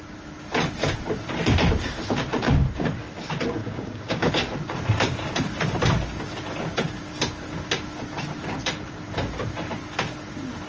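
Irregular clicks and knocks, a few of them louder thumps about two to three seconds in, from a stage performer miming play at a computer game.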